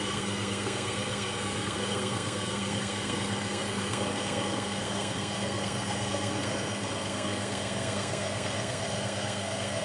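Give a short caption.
Belt-driven bench pillar drill running steadily with its freshly oiled spindle bearings, sounding really nice and smooth.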